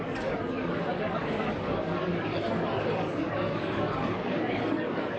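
Steady babble of many diners' voices talking at once in a busy restaurant dining room, with no single voice standing out.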